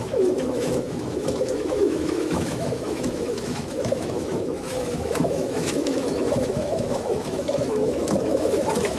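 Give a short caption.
Domestic pigeons cooing continuously, with a few faint clicks.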